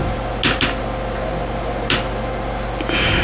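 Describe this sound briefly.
Scattered single key presses on a computer keyboard, about six sharp clicks spaced unevenly, as characters are deleted and retyped.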